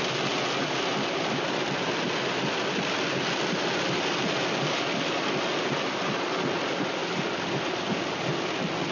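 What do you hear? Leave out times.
Heavy rain falling on a car's roof and windshield, heard from inside the car.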